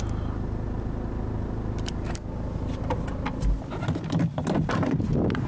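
Range Rover Evoque engine idling in Park, heard from inside the cabin as a steady low hum. The deepest part of the hum drops away with a thump about two-thirds of the way in, followed by a jumble of clicks, knocks and rustling from handling inside the car.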